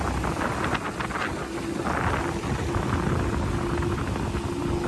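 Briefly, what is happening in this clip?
A 20 hp outboard motor running steadily at speed, pushing an aluminium boat along, with wind buffeting the microphone.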